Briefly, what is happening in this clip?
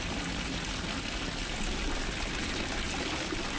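Fountain water splashing and trickling steadily.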